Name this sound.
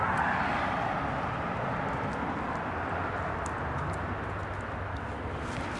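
trowel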